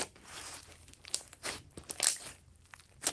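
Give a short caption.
Slime being kneaded, stretched and squeezed by hand, giving irregular sticky pops and crackles.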